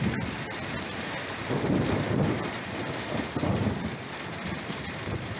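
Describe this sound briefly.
Steady rain falling.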